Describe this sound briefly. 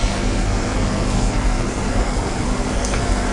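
Hushed snooker-arena room tone on a broadcast feed: an even hiss with a steady low hum and no distinct event.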